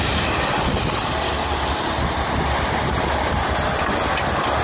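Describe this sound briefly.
Diesel engine of a Cat hydraulic excavator running under load as it works its bucket, dumping soil into a dump truck and swinging back to dig, with the truck's engine running alongside. A steady low drone with a few faint clatters.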